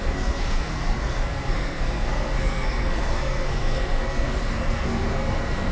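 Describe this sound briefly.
Y-train diesel railcar running along the line, heard from the driver's cab as a steady rumble of engine and wheels.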